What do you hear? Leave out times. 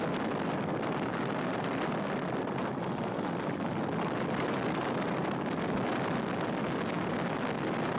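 Engine of a Pitts S-2A radio-control model biplane running steadily in flight, heard from inside its cockpit with air rushing past the microphone. It is really loud throughout.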